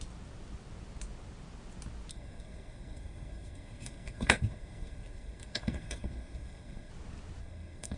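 Scattered small clicks and ticks from a craft knife picking at tape on folded paper, with one sharper click about halfway through and a few more soon after.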